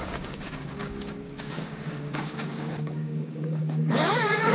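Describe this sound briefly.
An engine running steadily.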